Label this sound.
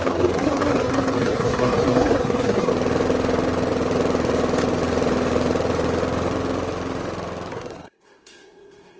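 lawn mower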